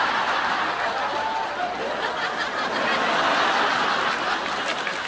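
Sitcom studio audience laughing at a punchline, a long sustained laugh that begins to tail off near the end.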